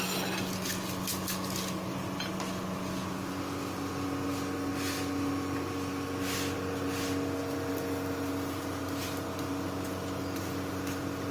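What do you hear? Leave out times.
A steady mechanical hum of a few fixed tones runs in the kitchen while an aloo paratha roasts on an iron tawa. A handful of brief crackles and light taps sound over it.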